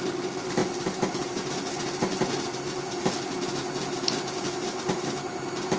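Fusor apparatus running: a steady electrical hum with machinery drone, and several sharp ticks at irregular moments.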